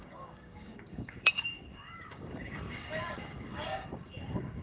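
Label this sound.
baseball bat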